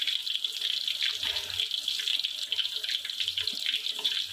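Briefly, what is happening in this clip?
Whole ikan duai fish shallow-frying in hot oil in a steel wok: a steady sizzle with a constant light crackle of spattering oil.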